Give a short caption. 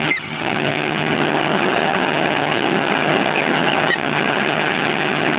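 Steady outdoor rushing noise picked up by the osprey nest-cam microphone.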